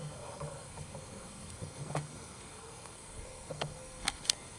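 Handling noise from a handheld camera: scattered short clicks and knocks as it is moved, the loudest two in quick succession about four seconds in, over a faint low hum.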